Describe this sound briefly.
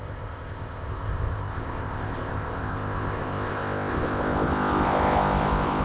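Road traffic noise.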